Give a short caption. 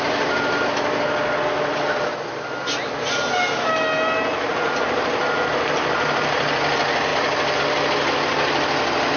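Heavy rescue fire truck backing up: its reversing alarm beeps over and over at one steady pitch over the running diesel engine.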